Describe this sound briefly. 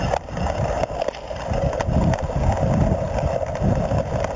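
Mountain bike rolling fast over a dirt singletrack, heard from a camera mounted on the bike: knobby tyres on hard-packed dirt, the bike rattling over bumps in many small knocks, and a gusting wind rumble on the microphone.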